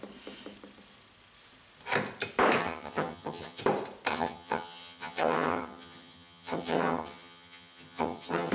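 Short metallic clanks and knocks on a wooden workbench as a hand-operated hydraulic pump and ram are worked against a leaf spring pack. The knocks come in a run of quick, irregular strokes starting about two seconds in.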